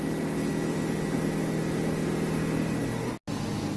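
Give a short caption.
Steady mechanical hum of a large CNC lathe and its running equipment, with several steady tones and no cutting sounds.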